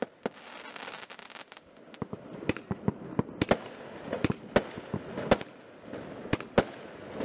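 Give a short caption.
Firestar Palm Project 60-shot fireworks cake firing shot after shot straight up.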